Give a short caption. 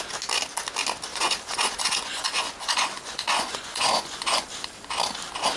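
Old gasket sealant being scraped off a mating surface of an old marine diesel engine by hand.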